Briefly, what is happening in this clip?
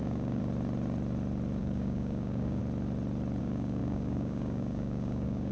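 Triumph Scrambler 1200 XC's 1200 cc parallel-twin engine running while riding, heard from the rider's seat.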